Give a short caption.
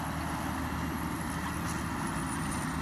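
Kaset Pattana tracked rice combine harvester, with a Hino 195 turbo diesel, running steadily under load while harvesting. It gives an even engine drone with a thin, wavering high whine over it, and grows slightly fainter as the machine moves away.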